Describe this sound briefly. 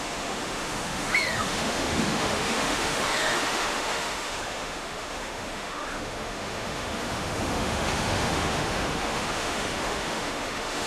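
Ocean surf.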